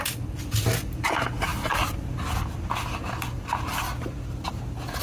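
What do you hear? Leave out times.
Nakabayashi Lifestyle Tool pen stand, a folding kraft-paper box, being handled, folded and unfolded: a faint, irregular series of light taps, clicks and rustles of stiff paper.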